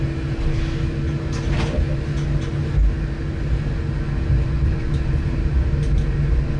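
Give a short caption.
Train running along the line, heard from the cab: a steady engine and running drone with a low hum.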